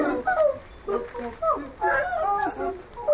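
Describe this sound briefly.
A choir of about thirty people improvising unconventional, animalish vocal sounds all at once, a dense mass of overlapping calls and pitch glides.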